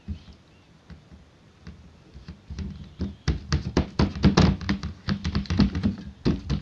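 Oiled hands patting and pressing a sheet of dough flat in a round metal baking tray: a few soft taps at first, then from about three seconds in a quick, uneven run of slaps and taps.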